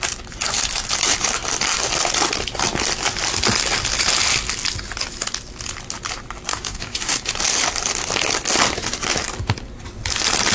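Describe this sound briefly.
Foil wrappers of Panini Prizm football card packs being torn open and crinkled by hand, in repeated bursts with short pauses, with stacks of cards handled in between.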